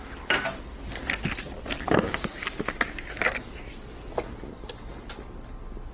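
Scattered light clicks and taps of a plastic measuring cup and a bottle of vegetable oil being handled on a kitchen counter.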